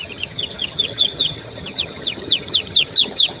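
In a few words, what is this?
duckling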